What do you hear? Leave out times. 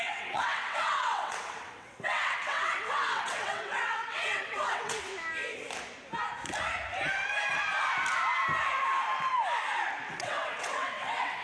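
Cheerleading squad and crowd shouting and cheering, with sharp claps and the thuds of stunts on the mat throughout.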